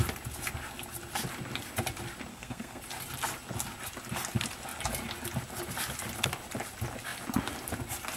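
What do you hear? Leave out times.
A litter of puppies eating together from a stainless steel saucer feeding pan: busy, irregular lapping, chewing and smacking, mixed with clicks and light knocks against the metal pan.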